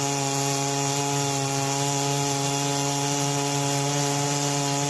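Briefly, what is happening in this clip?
Stihl MS660 two-stroke chainsaw held at full throttle in a chainsaw mill, ripping lengthwise through a pecan log under steady load.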